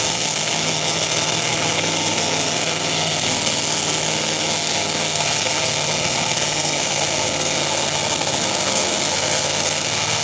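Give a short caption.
Engine of a lifted mud-bogging 4x4 pickup running steadily at low revs, its pitch rising and dipping a little as the truck works slowly through a deep mud pit.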